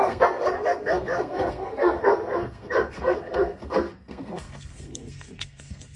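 A large dog barking rapidly and loudly, about three to four barks a second, stopping about three and a half seconds in.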